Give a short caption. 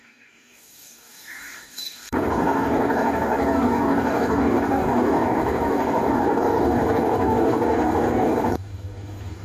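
Whirlpool top-load washing machine running with a loud noise from a worn tub bearing.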